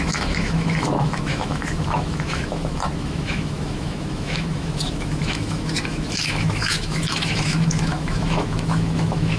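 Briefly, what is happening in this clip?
A cat chewing and biting cooked shrimp: a run of irregular, wet crunching clicks.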